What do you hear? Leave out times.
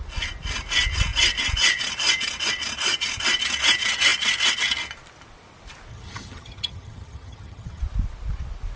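A hand saw cutting through the trunk of a dead tree in rapid back-and-forth strokes.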